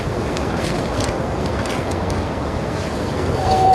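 Footsteps on a hard lobby floor over a steady background hum, with faint scattered ticks. A steady high tone comes in near the end.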